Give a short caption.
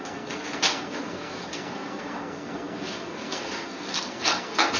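SMW inclined elevator cabin travelling.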